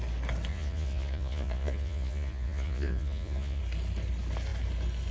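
Chunks of yam sizzling as they sauté in a cast-iron pot, with a steady hiss and a few light knocks of a wooden spoon stirring them.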